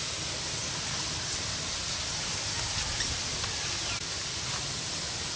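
Outdoor rural ambience: a steady low rumble with a few faint, short high-pitched chirps, typical of birds in the distance.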